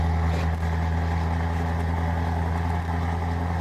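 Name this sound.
truck engine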